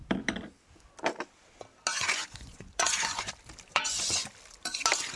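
Metal tongs tossing slices of cooked beef tongue in an enamel basin: scraping clinks of metal on enamel mixed with wet slaps of meat, in about six short bursts.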